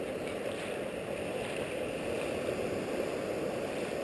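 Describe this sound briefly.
Steady, muffled rush of shallow ocean surf washing in and out.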